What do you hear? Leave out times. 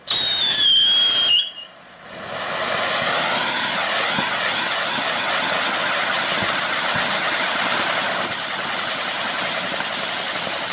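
Catherine wheel firework burning: a few sputters of the fuse.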